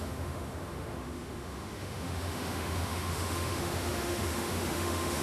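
Steady low mechanical rumble with an even hiss over it, and a faint steady hum coming in about four seconds in.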